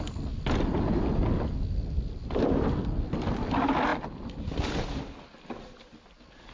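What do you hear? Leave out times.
Mountain bike rolling down a dirt trail: a steady rumble of tyres and a rattling bike.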